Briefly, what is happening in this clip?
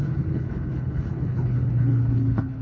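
Cabin noise of a Boeing 737-900 taxiing, its CFM56-7B engines at idle.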